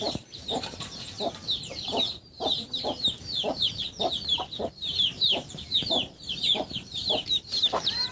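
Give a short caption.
Domestic chickens calling.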